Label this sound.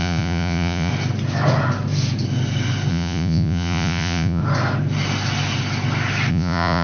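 blowing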